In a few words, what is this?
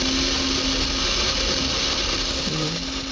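electric motor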